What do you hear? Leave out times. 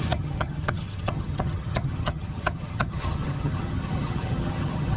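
A steel meat cleaver chopping pieces of braised pork on a thick round wooden chopping block.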